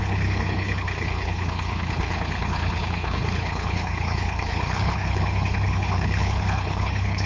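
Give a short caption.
Sonalika DI 745 III Sikandar tractor's three-cylinder diesel engine running steadily under load as it hauls a heavily laden trolley out of a soft field, pulling it comfortably.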